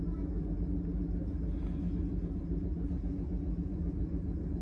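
Steady low hum and rumble of a stationary Sangi Railway electric train's onboard equipment, heard from inside the carriage, with several steady tones.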